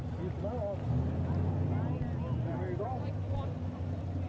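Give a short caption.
Stock car engine idling with a steady low rumble, with faint voices in the background.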